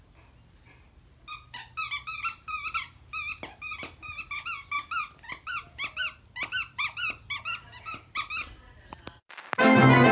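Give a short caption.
Squeaky dog toy being chewed by a dog.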